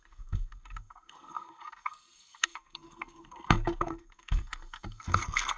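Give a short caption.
A scuba diver's exhaled bubbles gurgling from the regulator, heard underwater, with irregular low knocks.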